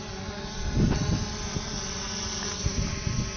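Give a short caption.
JJRC X17 quadcopter's brushless motors and propellers buzzing steadily as it hovers close by, with a few low thumps.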